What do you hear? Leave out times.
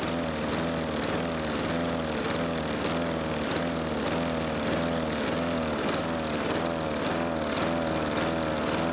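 Husqvarna lawn mower's Honda GCV160 single-cylinder engine running. Its speed rises and falls rhythmically, a surging (hunting) that the owner suspects comes from blocked carburettor jets.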